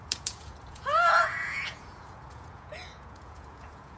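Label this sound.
voice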